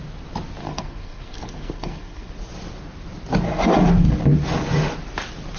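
Old leather fireplace bellows worked by hand: faint clicks of the wooden boards being handled, then, about three and a half seconds in, a louder stretch of stiff leather and wood rubbing as the boards are pressed together, lasting about a second and a half.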